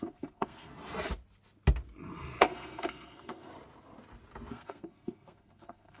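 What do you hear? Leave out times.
Irregular knocks, clicks and rubbing of hard plastic and metal as a front-loading washing machine door and its hinge are handled and fitted against the machine's cabinet.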